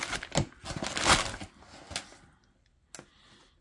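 Crinkling and rustling of a torn kraft paper padded mailer as a boxed item is pulled out of it, with a few sharp clicks. The rustle dies away about halfway through, and one more click comes near the end.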